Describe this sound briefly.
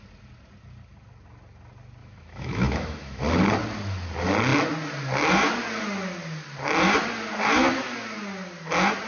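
Vauxhall C20XE 2.0 16-valve four-cylinder on individual throttle bodies, starting for the first time after a long lay-up and upgrades.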